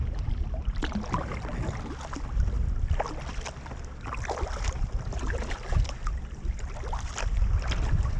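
Kayak paddle blades dipping and pulling through calm sea water, with irregular small splashes and drips, over a low wind rumble on the microphone.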